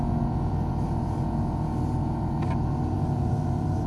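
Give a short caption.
Kubota U35-4 mini excavator's diesel engine running steadily under working load while the machine works its hydraulics to grip and lift a heavy log.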